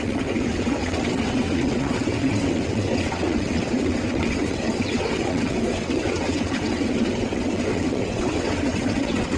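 Steady running water of a hot-spring stream or cascade, an even rush with no breaks.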